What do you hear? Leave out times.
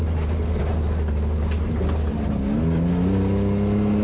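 Can-Am Maverick X rc 1000 side-by-side's Rotax V-twin engine running under way, revving up and easing off with the throttle.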